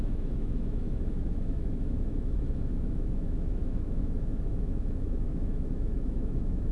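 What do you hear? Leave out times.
Automatic car wash machinery running with a steady low rumble.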